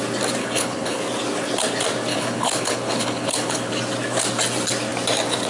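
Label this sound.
scissors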